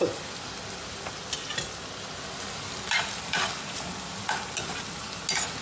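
Chicken pieces and dried red chillies sizzling in oil in a stainless steel frying pan while a metal ladle stirs them. The ladle clinks sharply against the pan several times in the second half.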